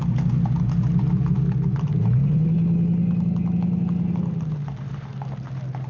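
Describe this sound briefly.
Hooves of a gaited Tennessee Walking Horse clip-clopping on a paved road in a rapid, even beat. A low, wavering hum runs underneath and rises and falls in pitch a few times.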